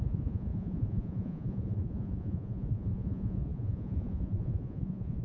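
Steady low rumble of wind buffeting the microphone, with no separate events.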